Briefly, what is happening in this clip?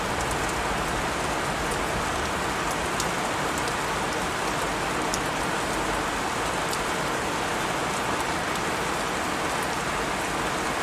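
Steady rain hissing.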